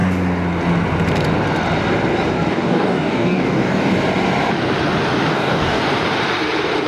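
Great Coasters International wooden roller coaster train running along its wooden track, with a loud, steady rumbling clatter. The sound shifts abruptly about four and a half seconds in.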